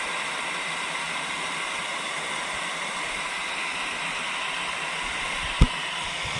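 Steady rush of river water spilling over a low concrete weir, with one short, loud low thump about five and a half seconds in.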